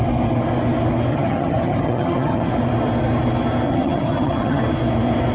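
Steady low hum and rumble of an indoor swimming pool hall, with a few faint steady tones above it.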